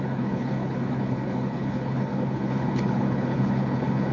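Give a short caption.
A car engine idling steadily, heard from inside the cabin as a constant low hum.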